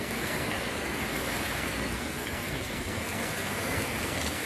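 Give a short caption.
Heavy rain pouring down in a steady downpour, with a few sharper drop hits standing out.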